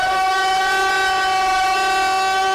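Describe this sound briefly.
Loud amplified voices calling out in swooping, chant-like phrases with short breaks between them.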